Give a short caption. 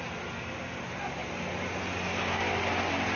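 A motor vehicle passing by.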